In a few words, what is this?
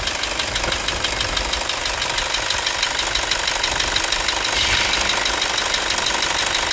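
diesel engine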